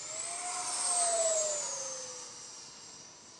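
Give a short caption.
XFly Su-27's twin 50 mm electric ducted fans whining as the jet makes a low pass.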